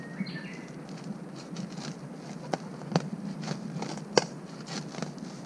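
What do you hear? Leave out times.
Golden retriever digging with paws and snout in soil and dry bamboo leaf litter: irregular scrapes, rustles and crackles.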